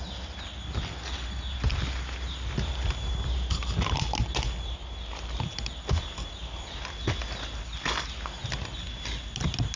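A small hand hoe chopping into soil to dig a planting hole: dull knocks and scrapes at uneven intervals, the loudest about six seconds in.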